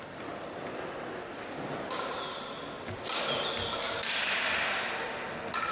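Crossminton rackets striking the speeder in a rally, about four sharp hits a second or so apart, each ringing on in the echo of a large sports hall; the loudest comes about halfway through.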